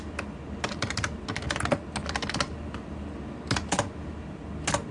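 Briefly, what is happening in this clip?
Fast typing on a pink steampunk-style membrane keyboard with round typewriter-style keycaps: a dense run of key clicks over rubber domes, a little squeaky.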